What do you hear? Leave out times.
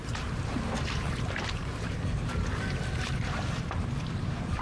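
Shallow water splashing and sloshing irregularly, as people wade and grope for fish by hand. A steady low rumble runs underneath.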